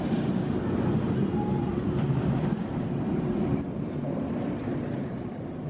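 B&M sit-down looping coaster train running on its steel track: a steady low rumble with a rushing, wind-like sound. The sound changes abruptly about three and a half seconds in, and a short sharp click comes near the end.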